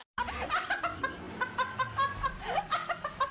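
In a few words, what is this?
laughter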